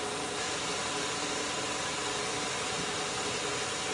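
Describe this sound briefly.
Amada HA-250 horizontal bandsaw running steadily: an even mechanical hum and hiss with a few steady whining tones, unchanging throughout.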